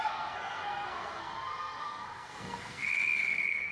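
Referee's whistle blown once near the end, a single steady shrill blast about a second long, the signal that stops play after the goalie covers the puck. Before it, raised voices carry across the arena.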